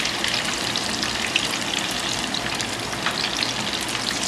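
Batter-coated fish pieces frying in a pan of hot oil: a steady sizzle with many small crackles and pops.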